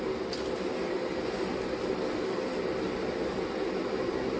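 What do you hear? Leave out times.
A steady mechanical whirring hum.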